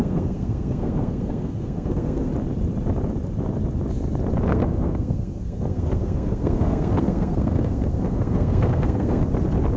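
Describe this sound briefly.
Strong gusty wind buffeting the microphone, a loud rumbling rush that swells and dips throughout.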